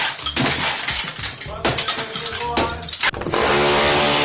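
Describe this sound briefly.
Demolition work: a rapid, irregular run of blows and breaking, crashing material.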